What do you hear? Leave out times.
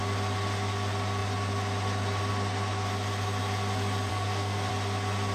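Metal lathe running steadily with a low hum and a few steady tones, as a boring tool cuts a taper inside the cast venturi of a model engine crankcase.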